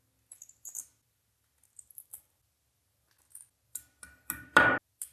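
A hammer tapping 6 mm plastic wall plugs into drilled holes in a wall: a run of sharp knocks, about three a second, starting about four seconds in, some with a short metallic ring. A few faint small clicks come before the knocks.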